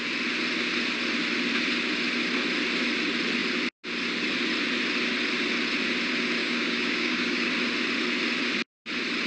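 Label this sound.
ambient noise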